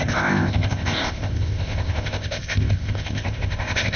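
Shiba Inu panting quickly and steadily with its mouth open.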